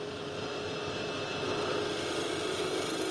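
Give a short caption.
A few knocks.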